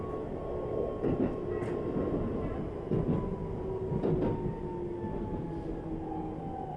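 Keikyu New 1000 series electric train heard from inside the car while running. Its traction-motor whine falls slowly in pitch as the train slows, and a few sharp clacks cut in now and then.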